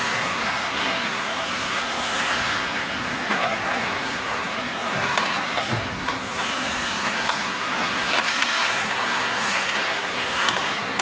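Ice hockey rink during play: a steady noisy wash of skates scraping the ice and arena noise, with several sharp clacks of sticks and puck.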